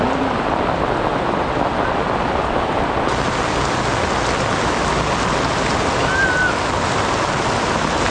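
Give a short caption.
Heavy tropical downpour: a dense, steady hiss of rain falling on a wet street and on roofs and tarpaulins.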